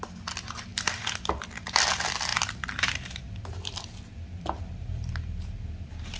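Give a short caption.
Plastic packaging of an instant noodle cup being unpacked by hand: cellophane and foil sachets crinkling and rustling, with sharp crackles and bits of tearing in irregular bursts. A low steady hum runs underneath.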